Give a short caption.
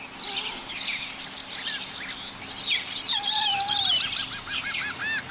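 Birds chirping and singing, many short calls overlapping.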